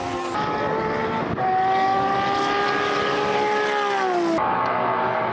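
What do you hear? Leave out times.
Nissan Skyline touring car's inline-six racing engine running hard at high revs on track.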